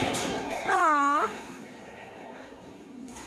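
A single drawn-out vocal exclamation, its pitch dipping and then rising, about half a second in, over the hum of a busy indoor hall, with a couple of faint knocks.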